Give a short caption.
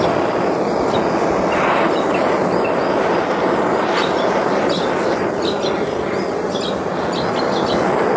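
Hose-fed gas torch burning with a steady roar as its flame is played over carved wood to scorch the surface during finishing.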